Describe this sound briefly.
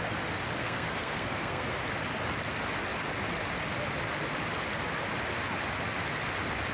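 Steady, even rushing noise of outdoor seafront ambience.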